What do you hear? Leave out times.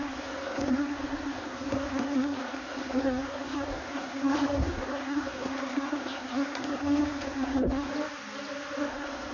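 Honey bees buzzing in a dense steady drone around an opened hive, with single bees passing close and their pitch rising and falling. The colony is agitated and defensive.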